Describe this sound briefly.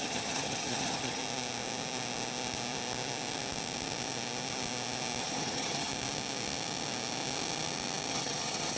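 MIG (gas metal arc) welding arc running steadily as a bead is laid down a butt joint between two metal plates, solid wire under a 75% argon / 25% CO2 shielding gas in short-arc transfer.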